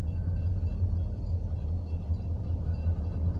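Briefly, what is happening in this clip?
Union Pacific diesel-electric freight locomotives running as they approach slowly, a steady deep engine rumble.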